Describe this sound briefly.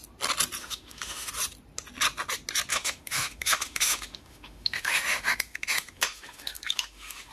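A kitchen knife blade scraping the water-softened outer layer off a soaked dark block, in repeated short strokes in clusters, with light splashing in a bowl of water.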